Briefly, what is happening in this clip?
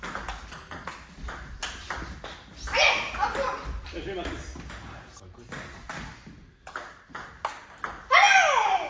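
Table tennis rallies: the ball clicking in quick alternation off the bats and the table, with short breaks between points.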